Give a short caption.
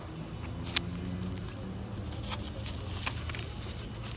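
A motor vehicle's engine running as a steady low hum, with a few sharp clicks over it.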